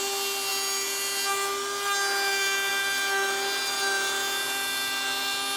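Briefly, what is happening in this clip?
Ryobi 18V cordless trim router running with a steady high whine as it trims the overhanging plywood gussets flush with the wooden rudder frame.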